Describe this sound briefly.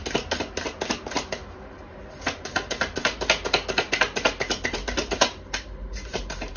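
Tarot cards being shuffled overhand by hand, the cards slapping together in quick runs of crisp clicks. Three runs.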